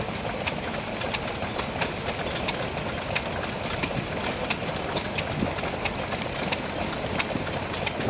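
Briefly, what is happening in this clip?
Vintage stationary engine running steadily.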